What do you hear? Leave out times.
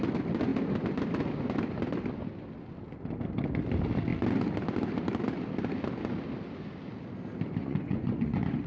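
Fireworks finale: a rapid, unbroken barrage of aerial shell bursts, bangs and crackling, overlapping throughout.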